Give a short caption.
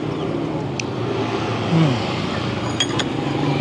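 Steady hum of street traffic, with a few sharp clinks of tableware scattered through.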